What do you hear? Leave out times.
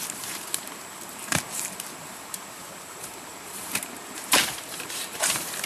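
Machete chopping at a bamboo shoot in a bamboo thicket.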